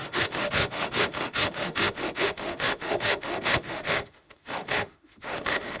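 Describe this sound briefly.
Hand saw cutting through a green bamboo pole in quick back-and-forth strokes.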